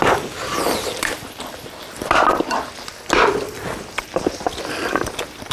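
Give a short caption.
Close-up eating sounds: chewing and slurping.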